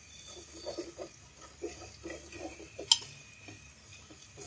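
Wooden spatula stirring cumin seeds into onions frying in oil in a metal pot, a run of short, uneven scrapes against the pot. There is one sharper knock about three seconds in.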